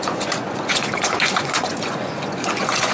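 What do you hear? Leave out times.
Springer spaniel pawing at a block of ice in its water bowl. Water splashes and drips in irregular spells.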